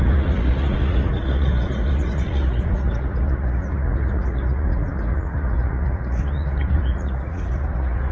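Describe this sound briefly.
Small birds chirping over and over, many short high calls, above a steady low outdoor rumble.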